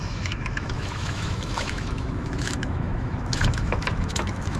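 Wind rumbling on the microphone, with scattered light clicks and taps that grow more frequent after about two seconds.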